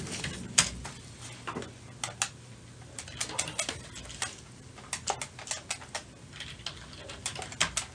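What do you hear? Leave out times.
Typing on a computer keyboard: irregular runs of light key clicks over a low steady electrical hum.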